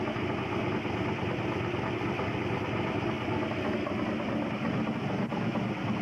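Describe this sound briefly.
Cobra replica's engine idling steadily and loudly through its side exhaust pipes.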